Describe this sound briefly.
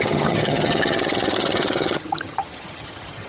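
Water trickling and dripping while a wading angler handles a freshly caught small fish and line, over the steady hum of a small engine.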